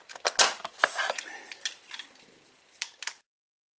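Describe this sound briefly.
Irregular metallic clicks and clinks of a 5/8 spark plug socket and wrench being fitted and worked on the go-kart engine's spark plug.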